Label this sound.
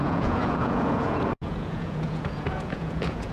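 footsteps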